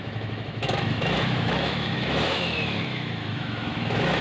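Yamaha Mio M3 125 scooter's single-cylinder engine running on a test after a rebuild, with the throttle opened about half a second in so the revs rise and stay up. The rebuild was to cure a clattering engine noise after the engine ran out of oil.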